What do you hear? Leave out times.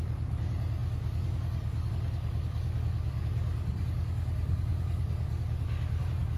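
Honda VFR800F's V4 engine idling steadily in neutral.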